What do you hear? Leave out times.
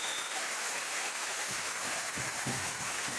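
A crowd applauding steadily.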